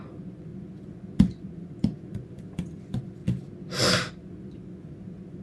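A pen writing in a spiral-bound paper planner: about six light clicks and taps on the page over a couple of seconds, then a short breath a little past the middle.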